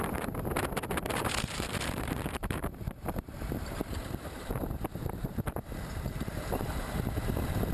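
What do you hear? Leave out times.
Wind buffeting the microphone of a camera mounted outside a Jeep Wrangler JK diesel as it drives a rough desert track, with the engine and tyres running underneath in a steady noise.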